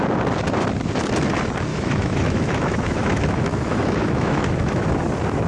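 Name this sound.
wind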